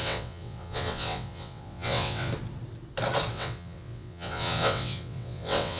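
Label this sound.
spatula in wok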